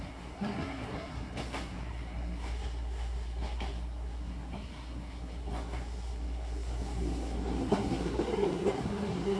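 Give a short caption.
Hankyu train heard from inside the carriage, running with its doors shut.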